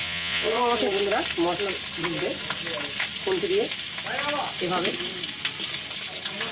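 Boiled eggs coated in turmeric sizzling in hot oil in a kadai, with a metal spatula clicking and scraping as they are turned. Brief pitched sounds, like voices in the background, come and go over the sizzle.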